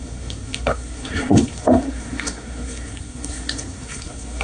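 A silicone spatula stirring milk into shredded cheese in a glass bowl, making faint soft clicks, with two louder knocks close together about one and a half seconds in.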